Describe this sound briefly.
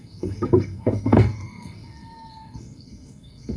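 Irregular metal knocks and clunks from a new suspension arm on a Suzuki multicab being worked into its mount by hand, a few of them ringing briefly. The knocks come in two bunches, with a quieter stretch between.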